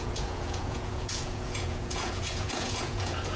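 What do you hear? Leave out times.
Light, irregular metallic clicks and ticks of a nut and washer being handled and fitted by hand onto a foot peg extender's mounting bolt, over a steady low hum.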